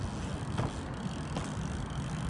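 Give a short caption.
BMX bike rolling over asphalt: a steady tyre-and-air rush with a few sharp clicks and knocks from the bike.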